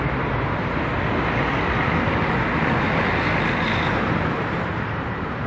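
Steady outdoor road-traffic noise, a continuous rush that swells in the middle as a vehicle goes by and then eases off.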